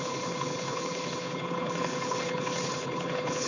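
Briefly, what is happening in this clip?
Electric power tool running steadily on wood, with a constant motor hum.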